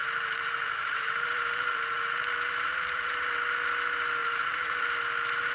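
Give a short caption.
Tractor engine running steadily, heard from inside the cab, with a constant droning tone.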